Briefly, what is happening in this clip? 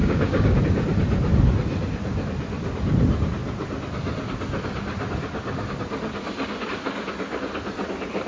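A train moving away out of sight.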